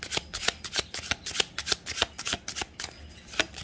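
A deck of tarot cards being shuffled by hand, a quick, uneven run of short crisp card snaps and slaps.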